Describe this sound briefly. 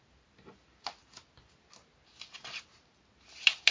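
Magazine pages being handled and turned: a few soft paper ticks and rustles.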